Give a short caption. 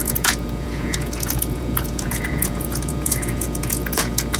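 Fingers picking and peeling at the plastic shrink wrap on a Blu-ray case: scattered small clicks and crinkles of the film and the hard plastic case.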